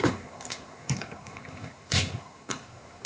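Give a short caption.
Plastic K'nex rods and connectors clicking as they are snapped together, with pieces tapped and set down on a wooden tabletop. The clicks come irregularly.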